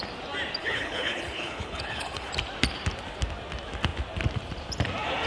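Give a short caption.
A football being kicked and bouncing on a sports-hall floor, sharp irregular knocks, over indistinct voices of players and spectators echoing in a large hall.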